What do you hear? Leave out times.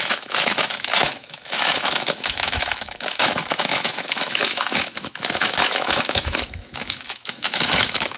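Cellophane wrapper around a stack of trading cards crinkling and tearing as it is pulled off, with handling of the cardboard hanger box, in bursts with short pauses.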